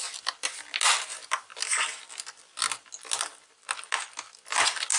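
Plastic screw-cover strip above a Toshiba Satellite C655 laptop keyboard being pressed down into place, its clips snapping in with irregular sharp clicks and crackles. The loudest snap comes about a second in, and a quick cluster follows near the end.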